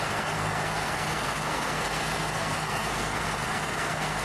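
Air ambulance helicopter running on the ground: a steady engine and rotor noise with a low, even hum underneath.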